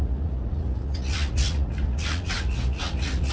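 Handheld plastic spray bottle misting a plant's leaves: a run of short hissing sprays in quick succession, starting about a second in.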